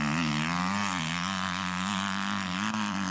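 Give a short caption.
Motocross dirt bike engines revving hard, the pitch climbing and dropping again and again with throttle and gear changes as bikes pass in several loud runs with short lulls between.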